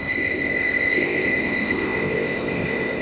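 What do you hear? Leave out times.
A train passing, its wheels squealing on the rails in a high, steady tone over the running rumble.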